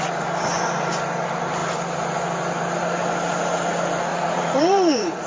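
Steady engine noise of a vehicle running close by, with a low hum that fades shortly before the end. A brief vocal sound comes about four and a half seconds in.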